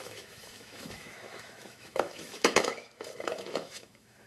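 Close rustling and scuffling, with sharp clicks or knocks about two and two and a half seconds in, from a puppy playing with toys on a rug and the phone being handled close by.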